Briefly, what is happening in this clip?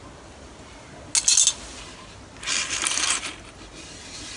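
Metal coal tongs clinking and lumps of hot charcoal clattering onto the cast-iron lid of a Petromax FT3 Dutch oven. Scattered light clinks.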